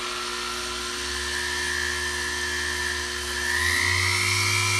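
Flex shaft rotary tool running a 2 mm drill bit into a pebble, a steady motor whine that steps up in pitch about three and a half seconds in as the motor speeds up.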